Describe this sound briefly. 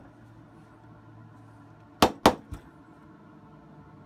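Small hammer tapping a red-dot mount plate on a pistol slide to straighten its tilt.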